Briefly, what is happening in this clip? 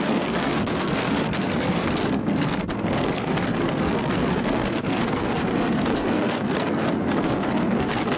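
Motorcycle running at road speed, its engine under heavy, steady wind noise on the microphone.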